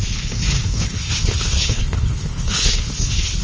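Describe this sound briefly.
Scraping and squelching of wet mud being worked by hand, in a few short rustling bursts over a steady low rumble.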